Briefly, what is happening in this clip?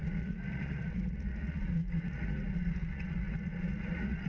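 Rally car's engine heard from inside the cabin, running hard and steady in third gear, its pitch rising slightly a few times.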